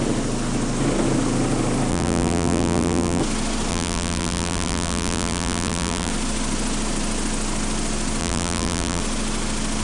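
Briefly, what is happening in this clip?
Giant GB3 vibratory tumbler running loaded with ceramic media: its motor and offset weight give a steady mechanical hum while the media churns in the bowl.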